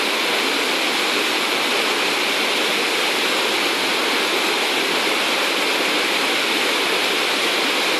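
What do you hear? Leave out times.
River in flood pouring over a weir and churning into white water below it: a loud, steady rush that never lets up.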